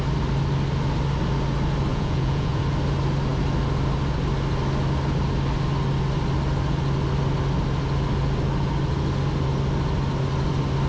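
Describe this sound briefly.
Helicopter engine and rotor running steadily: a loud, even drone with a strong low hum that does not change.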